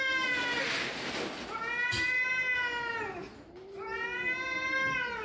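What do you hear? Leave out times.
Two cats caterwauling in an aggressive standoff.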